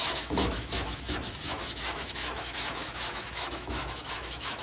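180-grit sandpaper on a hand sanding block scrubbed back and forth over cured body filler on a car's steel body panel, in quick even strokes about four or five a second. This is the finer sanding pass that levels the filler flat after the 80-grit cut.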